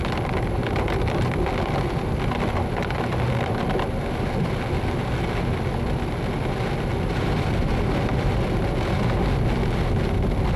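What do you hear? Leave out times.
Steady car cabin noise while driving on a wet road in rain: engine and tyre hiss with rain on the windscreen, picked up by the dashcam inside the car.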